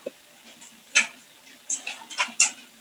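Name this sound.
clicks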